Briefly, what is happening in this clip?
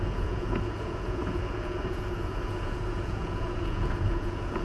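Road noise inside a moving car, picked up by the dashcam's microphone: a steady low rumble of engine and tyres, with tyre hiss on a wet road.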